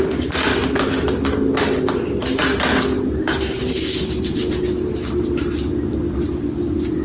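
Kitchen work while cooking: scattered clicks and knocks of utensils being handled, with a few brief hissing or rustling bursts, over a steady low hum. The sharpest knock comes about half a second in.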